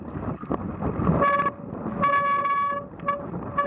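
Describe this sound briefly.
Wet bicycle brakes squealing in repeated short bursts as they are applied, over the crunch and rattle of tyres on a stony trail.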